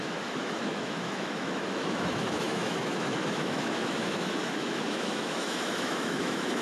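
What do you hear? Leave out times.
Sea surf washing in over coastal rocks in a steady rush.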